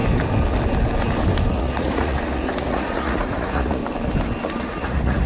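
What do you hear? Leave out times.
Canyon mountain bike ridden along a dirt singletrack, heard through a GoPro: wind buffeting the microphone, tyres rolling and the bike rattling over bumps, with scattered knocks.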